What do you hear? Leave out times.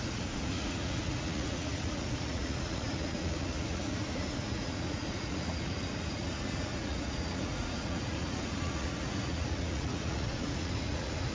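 Steady rush of churning water in an industrial chicken-meat washing machine's tank, with its motors and belt conveyor running.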